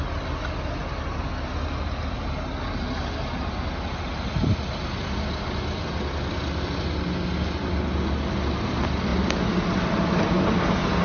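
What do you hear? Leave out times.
Hyundai three-axle dump truck's diesel engine idling with a steady low hum.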